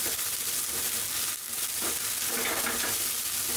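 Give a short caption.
Chopped shishito peppers frying in sesame oil in a nonstick frying pan.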